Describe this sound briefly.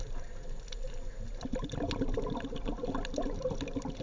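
Underwater noise heard through a waterproof camera housing: a steady, muffled rush and rumble of water.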